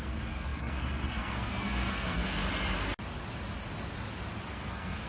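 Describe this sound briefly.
City street ambience: road traffic running past with a steady low rumble, and voices of people on the sidewalk.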